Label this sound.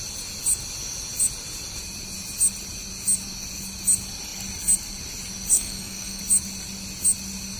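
crickets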